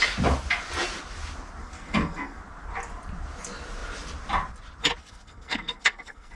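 Clunks, taps and scrapes of a heavy cast-iron Bridgeport milling-head casting being wrestled by hand onto its mounting bolts on the ram, with clothes rustling. The knocks come more often in the second half.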